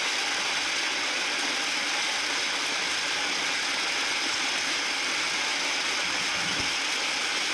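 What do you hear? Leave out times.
Heavy rain drumming steadily on a vehicle's roof and windshield, heard from inside the vehicle as a dense, even rattle of drops.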